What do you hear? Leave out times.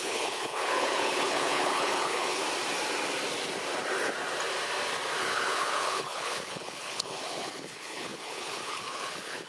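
Steady outdoor background noise, an even hiss with no clear single source, with a few faint brief tones.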